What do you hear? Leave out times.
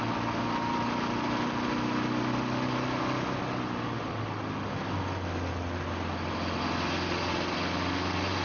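BMW 330d race car's diesel engine heard from inside the cockpit at racing speed. The revs climb and fall back several times as the car accelerates, shifts and lifts through the corners, over a steady rush of wind and road noise.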